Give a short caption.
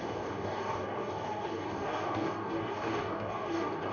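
Electric meat grinder running steadily, its auger crushing pieces of chocolate through the cutting plate, with crackling and scattered clicks over a constant motor hum.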